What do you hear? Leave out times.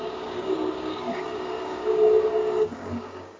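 A faint steady hum of a few even tones.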